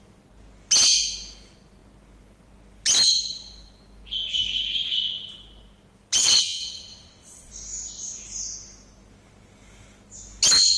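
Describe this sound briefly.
Lovebirds calling excitedly.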